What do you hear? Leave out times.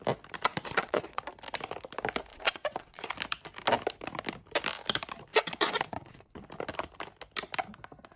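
Inflated latex modelling balloons squeaking and rubbing as they are twisted and squeezed by hand: a dense, irregular run of short rubbery squeaks and crinkles.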